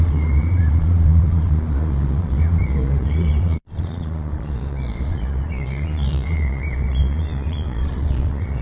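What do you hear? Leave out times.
Several small birds chirping and singing in short, scattered calls over a steady low outdoor rumble.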